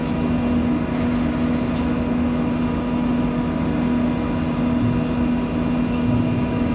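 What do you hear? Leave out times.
Inside a BKM 321 trolleybus: a steady electric hum runs under the cabin noise.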